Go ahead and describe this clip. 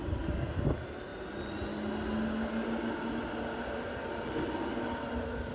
Sound effects > Vehicles
tram-samsung-12
Recording of a tram (Skoda ForCity Smart Artic X34) near a roundabout in Hervanta, Tampere, Finland. Recorded with a Samsung Galaxy S21.
outside, tramway, vehicle, tram